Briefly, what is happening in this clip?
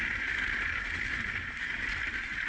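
Dog sled runners hissing steadily over packed snow as a husky team pulls the sled. Wind buffets the microphone in a low rumble, and the sled knocks now and then.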